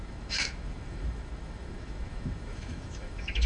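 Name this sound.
airsoft rifle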